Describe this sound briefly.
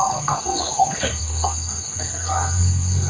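Crickets trilling steadily at night.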